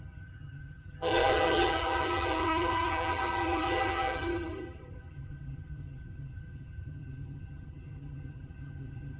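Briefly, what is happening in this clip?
Nathan K3LA three-chime horn on a BNSF B40-8W diesel locomotive sounding a short blast.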